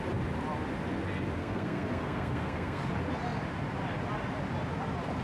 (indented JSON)
{
  "title": "Ln., Sec., Zhongshan Rd., Zhonghe Dist. - Children Playground",
  "date": "2012-02-14 17:16:00",
  "description": "Children Playground, Sitting in the river, Traffic Sound\nSony Hi-MD MZ-RH1 +Sony ECM-MS907",
  "latitude": "25.01",
  "longitude": "121.51",
  "altitude": "15",
  "timezone": "Asia/Taipei"
}